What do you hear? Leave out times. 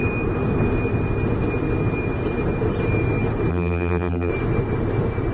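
Steady engine and cab rumble of a slowly moving heavy truck, heard from inside the cab.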